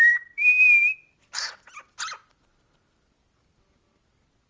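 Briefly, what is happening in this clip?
Male cockatiel whistling and chirping at its reflection.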